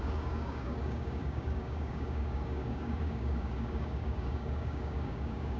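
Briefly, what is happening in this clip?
Steady low mechanical hum and rumble heard from inside a ferris wheel gondola, with several even tones held throughout.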